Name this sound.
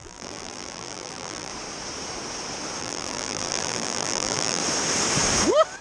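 rapids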